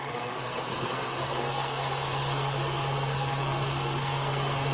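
Tilt-head stand mixer running steadily at medium speed, its paddle beating cream cheese batter: an even motor hum.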